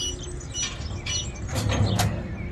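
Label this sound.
payment terminal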